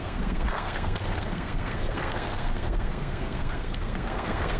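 Shallow floodwater sloshing and splashing in a few separate bursts, over a steady rumble of wind on the microphone.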